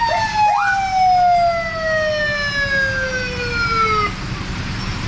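Police car siren winding down in one long falling wail of about four seconds, with two short rising yelps near the start. A steady low engine and street rumble runs underneath.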